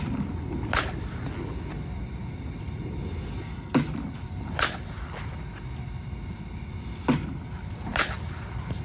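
Monsta Torch Hulk Platinum slowpitch softball bat striking softballs: three sharp cracks about three to four seconds apart, the first the loudest. Each of the last two cracks comes less than a second after a duller thump.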